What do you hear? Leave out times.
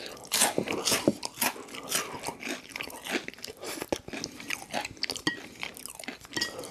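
Close-miked chewing with many sharp crunches in quick succession, as a sauce-coated Hot Cheeto is bitten and chewed.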